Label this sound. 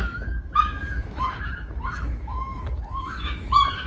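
dog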